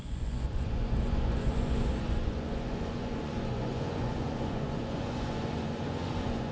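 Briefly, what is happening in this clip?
Four-wheel-drive ute engine running steadily as it climbs a grassy dirt hill track, a constant drone over a low rumble.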